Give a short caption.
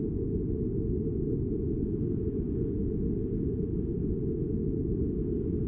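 A steady low rumble of noise, dull and muffled, with nothing higher over it and no change in level.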